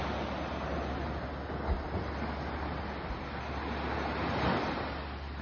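Small waves breaking and washing up a sand and pebble shore, with a swell of surf just after the start and another about four and a half seconds in. A low wind rumble on the microphone runs underneath.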